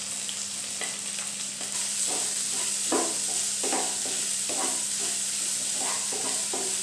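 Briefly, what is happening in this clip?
Chopped green beans and carrots sizzling in hot oil in a kadai on high flame.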